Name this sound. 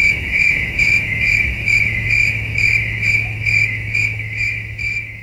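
cricket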